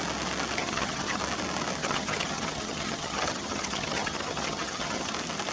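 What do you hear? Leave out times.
Steady, even hiss of water: a swollen monsoon river rushing past close by, with no break.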